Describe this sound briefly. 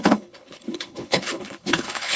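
Glossy slime being mixed and squeezed by hand, making dense sticky clicks and crackles in bursts.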